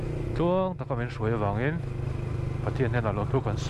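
Motorcycle engine running steadily at road speed, a constant low drone under a rider's talking.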